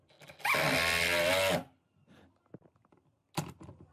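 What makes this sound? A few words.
drill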